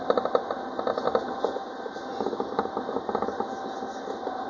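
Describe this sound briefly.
Citadis Dualis tram-train running, heard from inside the cab: a steady whine with many irregular clicks and rattles.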